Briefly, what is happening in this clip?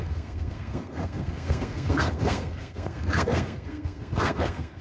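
Wind buffeting a microphone as a steady low rumble.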